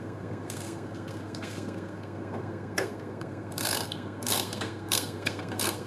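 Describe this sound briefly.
A screwdriver backing out the small screws of the Cisco ASA 5508-X firewall's top cover, heard as runs of quick sharp clicks with pauses between screws, over a steady low hum.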